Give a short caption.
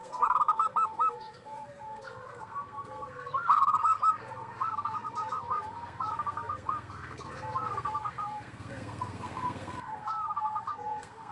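Zebra dove (perkutut) singing: repeated phrases of rapid, stuttering cooing notes, one phrase after another with short pauses between.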